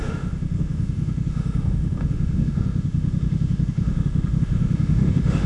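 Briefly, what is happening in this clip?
Honda Africa Twin's parallel-twin motorcycle engine running as the bike rides down a rocky dirt trail, growing gradually louder as it approaches, with a few short knocks.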